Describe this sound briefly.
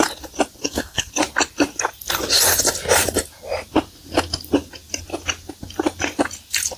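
Close-miked chewing of crisp food: a steady run of small crunches, broken now and then by louder bites.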